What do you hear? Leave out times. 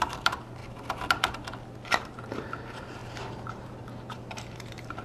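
Irregular small clicks and taps of a pen dotting fin marks onto the Estes 220 Swift's paper body tube, with the tube turned in the fingers against a wooden tabletop.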